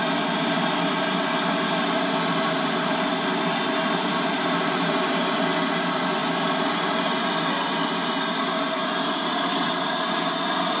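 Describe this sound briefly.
Steam locomotive standing with steam escaping: a loud, steady hiss and rush with several fixed whistling tones in it, unchanging throughout.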